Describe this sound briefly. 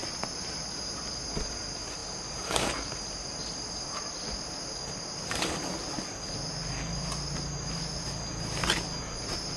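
Steady high-pitched chirring of insects.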